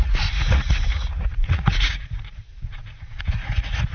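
A person running on a grass path with a body-worn camera: repeated low thuds of footfalls and jostling, over a steady noise of wind and rustling on the microphone.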